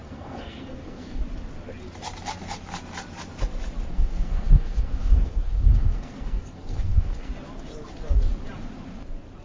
Jerusalem, Israel - Money box of beggar
Female beggar shakes her coins' box at Mahane Yehuda central market next to Jaffa street where the light train appears every few minutes.